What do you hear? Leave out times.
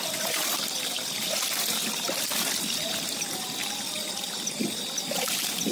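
Hands scooping and splashing water in a small pool while washing up.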